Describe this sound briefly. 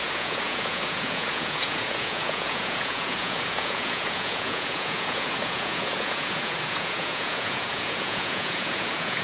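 Steady, even rushing outdoor ambient noise with no distinct events.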